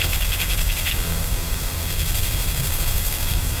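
Fine-grade sanding stick rubbed quickly back and forth on a plastic model kit part, smoothing down a sprue nub. It comes in two short spells of quick, light scratching strokes, the first about a second long and the second from about two seconds in.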